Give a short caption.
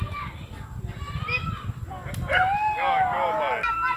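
Voices of players and onlookers calling and shouting across an outdoor cricket field, several overlapping, with a low rumble underneath.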